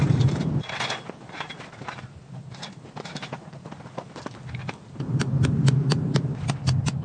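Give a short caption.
A tent peg being hammered into stony ground.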